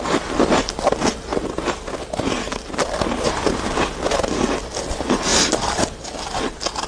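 Freezer frost being bitten and chewed: irregular crisp crunches and crackles, busiest about five seconds in.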